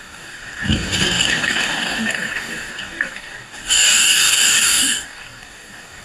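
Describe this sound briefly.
Scuba diver breathing through an open-circuit regulator underwater.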